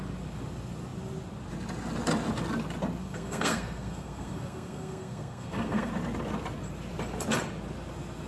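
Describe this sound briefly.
Volvo wheeled excavator's diesel engine running steadily under work, with several sharp metallic clanks from the boom and bucket as it swings and moves.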